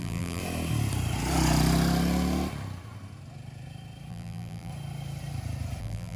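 Small engine of a hand-built miniature Honda CBR 600 RR replica revving as the bike is ridden off. It is loudest about one and a half seconds in, then drops sharply to a lower, steady running about two and a half seconds in.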